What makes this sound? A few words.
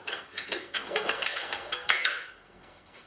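metal handling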